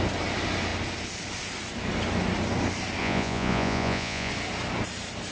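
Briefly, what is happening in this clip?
Timber cross-cutting and planing line running.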